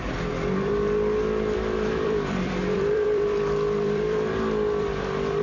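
Polaris Ranger side-by-side's engine running at a steady pitch as it ploughs through deep water, with water rushing and splashing against the side of the vehicle.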